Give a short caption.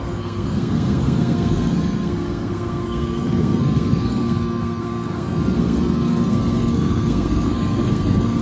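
Hydraulic scrap steel wire baler running, its pump and motor giving a steady hum with a whine, shifting in load and dipping in level a few times as the rams open the discharge door and push the compressed steel-wire bale out.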